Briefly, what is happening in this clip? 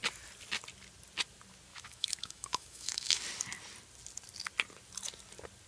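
Close-miked chewing and mouth sounds of someone eating a bento.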